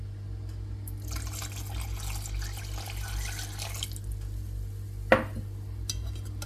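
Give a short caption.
Wire whisk stirring béchamel sauce in a pan.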